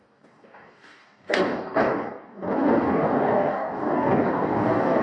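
Two sharp knocks, then a loud steady scraping rumble as a large wooden work table is pushed across the shop floor, cutting off abruptly near the end.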